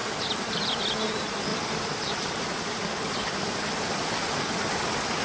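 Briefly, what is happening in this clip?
Waterfall rushing.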